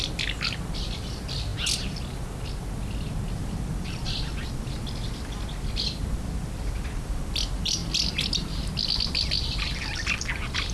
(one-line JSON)
{"title": "Rte de Rocheret, Saint-Offenge, France - nid d'hirondelles", "date": "2020-07-20 17:30:00", "description": "Près d'un nid d'hirondelles sous un toit, c'est la campagne, passage d'un engin agricole.", "latitude": "45.75", "longitude": "6.01", "altitude": "580", "timezone": "Europe/Paris"}